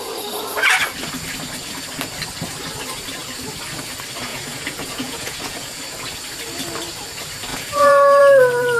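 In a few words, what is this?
chicken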